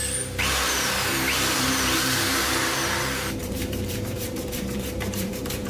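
Power drill boring through a wooden board: a steady motor whine, then a loud rough cutting noise for about three seconds as the bit goes through the wood. Then a fast, even run of clicks as a threaded bolt is screwed into the wood.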